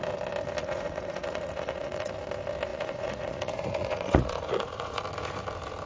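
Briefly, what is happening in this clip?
Coolant streaming out of a 2005 Toyota Camry's opened radiator drain and splashing into a plastic drain pan.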